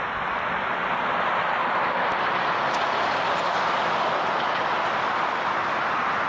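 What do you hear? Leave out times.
Twin-engine jet airliner on its takeoff roll at takeoff thrust.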